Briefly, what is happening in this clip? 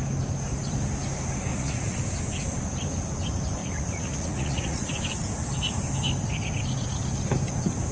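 Outdoor summer ambience: a steady high-pitched insect trill, with scattered short bird chirps now and then and a faint low hum underneath.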